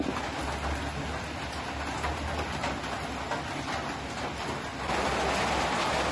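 A low steady hiss with a light tap near the start, then about five seconds in a louder, even pouring sound as thick leche flan custard (eggs, condensed and evaporated milk) is poured from a bowl into a metal tube pan.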